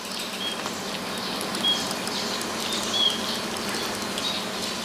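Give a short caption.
Small birds chirping in the background over a steady low hum.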